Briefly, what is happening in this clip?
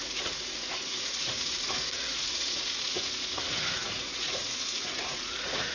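Onions and peppers with melting cheese sizzling in a cast-iron skillet as a wooden spoon stirs and scrapes, the spoon clicking against the pan again and again.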